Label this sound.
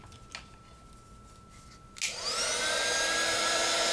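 heat gun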